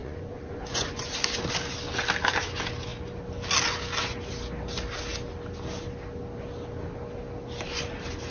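Paper rustling as a hardcover book is handled and its pages turned, in a few short, faint rustles, over a faint steady hum.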